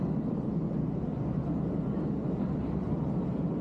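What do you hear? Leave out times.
Steady shopping-mall ambience: a low din of many distant voices blending together, with no single voice standing out.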